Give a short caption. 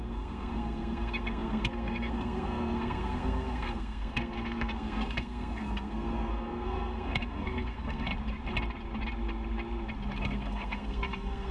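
Side-by-side UTV engine running while driving a muddy trail.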